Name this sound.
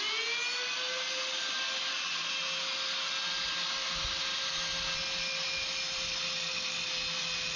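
angle grinder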